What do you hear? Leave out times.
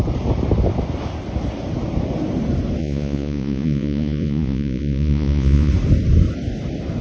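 Wind buffeting the microphone, with the wash of surf breaking on a beach behind it.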